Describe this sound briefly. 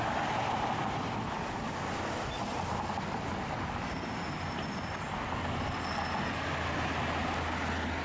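Road traffic: cars and trucks passing and pulling away through an intersection in overlapping swells of tyre and engine noise.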